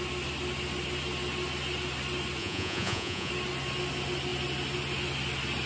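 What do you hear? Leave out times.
Altendorf sliding table panel saw running steadily with the blade spinning free between cuts, a steady hum.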